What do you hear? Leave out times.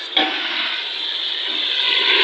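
Food sizzling in a cooking pot as it is stirred, a steady hiss with a few sharp knocks.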